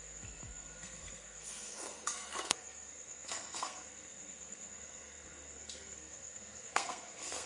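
Someone eating instant noodle soup: a spoon and fork clinking and scraping in a plastic bowl, with short slurps and chewing, one sharp clink about two and a half seconds in and another loud clatter near the end. A steady high-pitched whine runs underneath.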